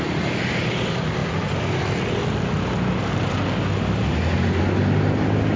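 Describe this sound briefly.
Road traffic of cars and motorbikes heard from within the traffic flow, a steady engine and road noise.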